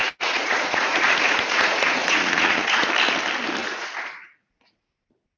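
Audience applauding, stopping about four seconds in.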